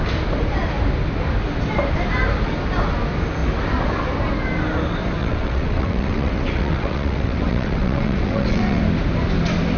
Dingxi Station, New Taipei City - SoundWalk